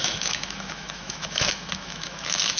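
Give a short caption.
Thin clear plastic packaging crinkling as it is handled around sheets of clear stamps. There are two spells of crinkling.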